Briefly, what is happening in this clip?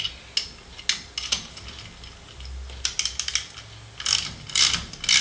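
Socket ratchet clicking in runs of quick strokes as the cylinder-head acorn nuts of a two-stroke bicycle engine are run down hand-tight.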